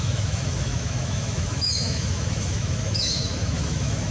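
A bird chirping twice, short high calls about a second and a half apart, over a steady low rumble.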